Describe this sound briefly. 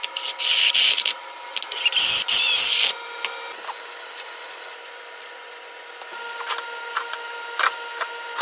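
Rubber plucker fingers being pushed through the holes of an aluminium feather plate and their nuts tightened with a wrench: several bursts of rubbing and squeaking, with scattered clicks and metal taps, over a faint steady hum.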